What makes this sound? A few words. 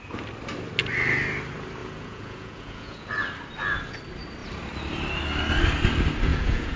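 crow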